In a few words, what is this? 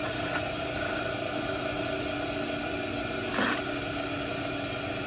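bicycle spoke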